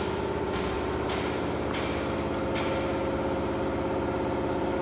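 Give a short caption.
Multi-lane liquid sachet packing machine running: a steady mechanical hum with several constant tones and scattered short clicks.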